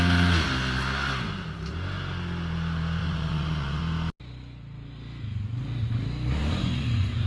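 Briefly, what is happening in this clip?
Dirt bike engine running hard, its pitch dropping away and rising again as the throttle is worked, across several hard-cut clips.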